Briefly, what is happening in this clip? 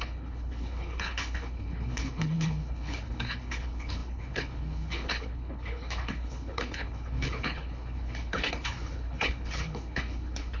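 Scattered light clicks and taps, irregular and a dozen or more in all, from hands handling a Cat 5 network cable and its plastic RJ45 plug, over a steady low hum.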